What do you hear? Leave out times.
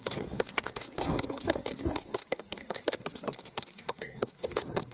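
Sped-up shovel digging: a rapid, dense run of scrapes and clinks as the shovel blade cuts into soil.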